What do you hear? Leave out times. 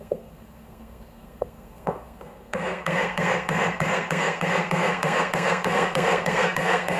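Hammer driving small nails into the wooden box of a manual coffee grinder: a few separate taps.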